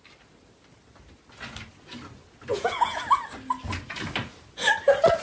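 Domestic cat meowing over and over in short calls, beginning about two seconds in, with a sharp knock a little before the end.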